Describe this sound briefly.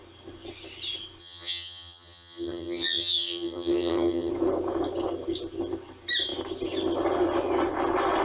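Ospreys at the nest giving short, high, squeaky chirps.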